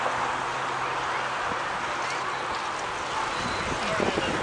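Steady rushing noise of riding a bicycle in a large group: wind and road noise, with the indistinct talk of other riders mixed in and a few light clicks near the end.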